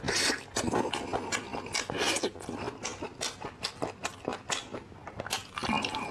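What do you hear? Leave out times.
Close-up sounds of a person eating braised beef bone marrow: wet chewing, lip smacks and sucking as marrow is drawn out of the bones.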